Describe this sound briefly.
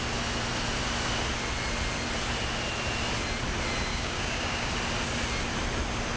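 Radio-controlled model plane in flight, heard from a camera riding on board: a loud, steady rush of propeller and wind noise with a steady low hum and a thin, higher whine that wavers in pitch now and then.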